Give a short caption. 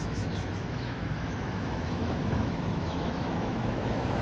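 Steady outdoor background noise, like distant traffic, with two short runs of high, rapid chirping.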